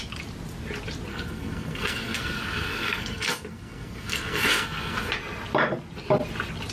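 Slurping and chewing of saucy ramen noodles. Two sharp clicks of eating utensils come about five and a half seconds in.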